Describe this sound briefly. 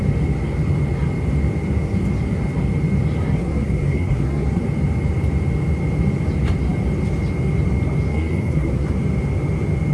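Cabin noise of a Boeing 747-400 taxiing.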